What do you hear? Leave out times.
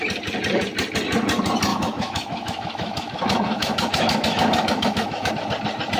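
Small engine of a traditional tubewell drilling rig running steadily, with a fast, even firing beat. It powers the rig's winch drum.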